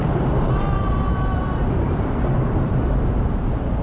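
Steady low rumble of outdoor city background noise, with a faint brief tone about a second in.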